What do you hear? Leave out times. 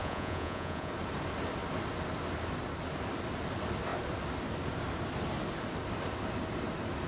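Loud, steady noise of a B-17G Flying Fortress's four Wright R-1820 Cyclone radial engines and rushing air, heard from inside the bomber's nose as it touches down and rolls out on the runway.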